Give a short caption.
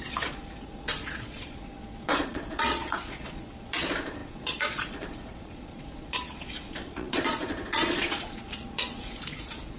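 Metal spatula clinking and scraping against a metal wok while a soupy coconut-milk curry is stirred slowly.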